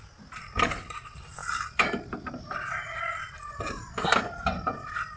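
A rooster crowing faintly, with a few light knocks along the way.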